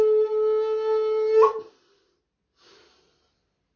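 Native American-style double flute holding one long note, which jumps briefly up in pitch and stops just under two seconds in; a faint breath follows, then silence.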